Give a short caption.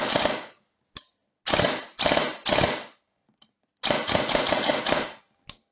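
Systema PTW M4-A1 airsoft rifle firing short bursts through its rewound, rebalanced Etiny motor, on an 11.1 V lipo with an M120 cylinder.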